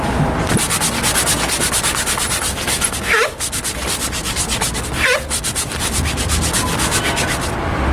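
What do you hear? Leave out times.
A cloth rubbed rapidly back and forth over a black leather shoe, buffing layers of wax polish to a shine: a continuous rough swishing of quick strokes.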